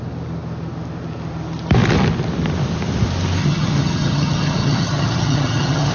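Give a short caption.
Street traffic at night: a steady low engine hum.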